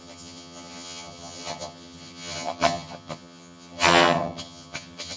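A litter bin's lid knocked open and shut while a plastic rubbish bag rustles as it is dropped in, the loudest rustle about two-thirds of the way through, followed by several sharp knocks.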